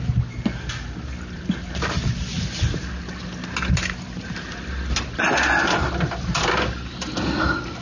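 Footsteps and handling noise from a handheld phone being carried along, with scattered clicks and knocks and a brief louder rustle about five and a half seconds in.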